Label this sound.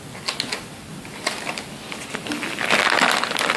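plastic bag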